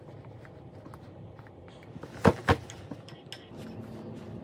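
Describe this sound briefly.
Baby spoon clicking and scraping against a bowl as baby food is scooped up.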